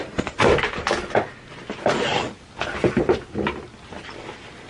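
A baby nest's storage case being handled and opened: a sharp knock just over half a second in, then a series of short rustles and clicks.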